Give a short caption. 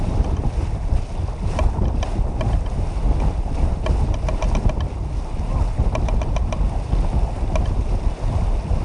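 Wind buffeting the microphone in a steady low rumble, over water rushing past the hull of a J-35 sailboat heeled under sail.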